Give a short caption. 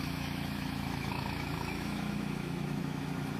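Mower engine running steadily while cutting through tall, dense weeds.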